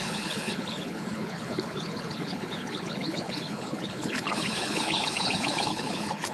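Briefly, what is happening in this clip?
Marsh ambience.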